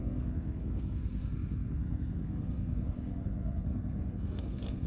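Small boat engine idling steadily, with a fast, even beat and a low hum.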